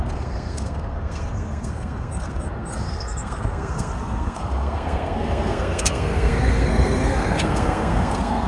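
Road traffic going by on a busy street, a steady rumble of tyres and engines that swells as a vehicle passes close about six and a half seconds in.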